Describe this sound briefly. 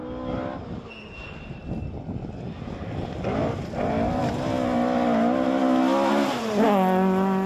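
Rally car engines at full throttle on a gravel stage, the revs rising and dropping again and again through gearchanges and lifts.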